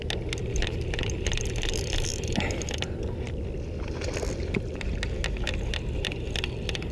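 Spinning reel cranked right next to the microphone, giving quick irregular clicks and rattles as a hooked bass is reeled in on a drop shot rig.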